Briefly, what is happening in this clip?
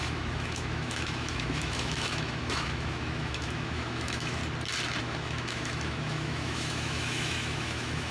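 Steady low hum with scattered light clicks and rustles of plastic craft-supply containers and bags being handled.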